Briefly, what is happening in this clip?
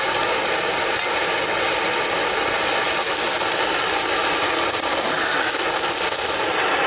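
Sausage sizzling in a frying pan, a steady hiss.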